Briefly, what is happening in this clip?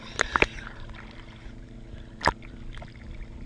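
Sea water sloshing against a camera held at the surface, over a steady low boat-engine hum.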